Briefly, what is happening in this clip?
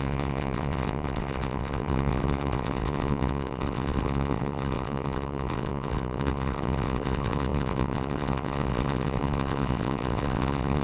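The engine of a moving vehicle running steadily under wind and road noise.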